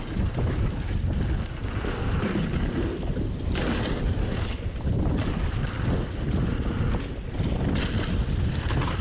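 Wind buffeting a helmet- or chest-mounted action camera's microphone during a fast mountain-bike descent, with a steady low rumble from the tyres on the trail. Repeated short knocks and rattles from the bike over rough ground, the sharpest about three and a half seconds in.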